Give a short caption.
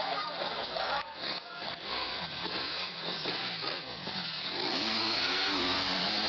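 Enduro motorcycle engines revving up and down, more than one at a time.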